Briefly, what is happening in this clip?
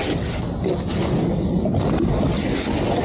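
Steady wind noise on the microphone: an even rushing hiss with a low rumble under it.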